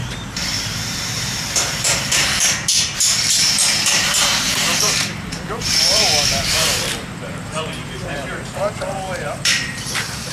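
People talking in the background over a steady low rumble, with a quick run of sharp knocks or clanks about one and a half seconds in and one more sharp knock near the end.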